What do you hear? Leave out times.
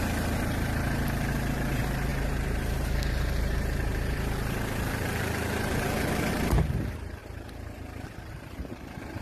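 2001 Hyundai Porter's diesel engine idling steadily.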